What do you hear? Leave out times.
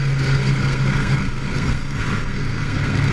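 Vehicle engine running steadily at road speed with tyre noise on a wet road.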